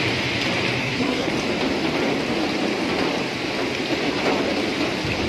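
Steady rain falling on trees and a wet road: an even hiss that holds level throughout.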